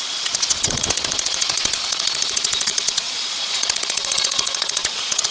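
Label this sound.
blade on wood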